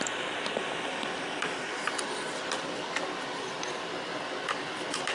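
A dozen or so light, irregularly spaced clicks and ticks over a steady faint hiss. They come from a flathead screwdriver turning a laptop CPU socket's cam lock screw clockwise, locking the new processor into the socket.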